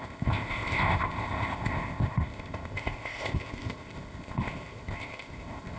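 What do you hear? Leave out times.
A hooked redfish splashing and thrashing at the water's surface beside a kayak.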